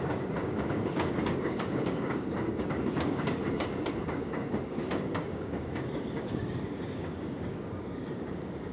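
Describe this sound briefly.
New York City subway train pulling into an elevated station.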